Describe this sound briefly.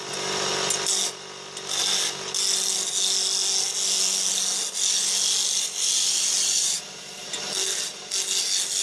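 A hand-held turning gouge cutting into wood spinning on a wood lathe, a steady hissing scrape over the low hum of the lathe's motor. The cut breaks off briefly a few times as the tool is lifted and set back on the wood.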